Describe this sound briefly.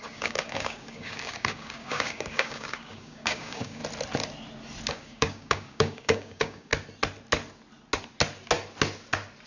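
Metal potato masher pounded again and again into chocolate sandwich cookies in a plastic bowl, crunching them into crumbs.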